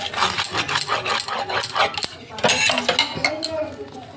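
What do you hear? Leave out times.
Crisp toasted bread crunching and crackling in many irregular small clicks as a rotary pizza-cutter wheel is rolled through a grilled sandwich on a paper plate.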